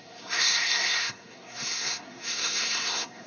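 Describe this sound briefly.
Bench grinder running with a steady motor hum while a small metal watch part is pressed against its spinning wheel, each contact giving a hissing grinding burst.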